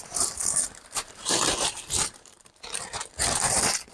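A plastic mailer bag being crinkled and torn open by hand, in three short bursts of rustling and tearing.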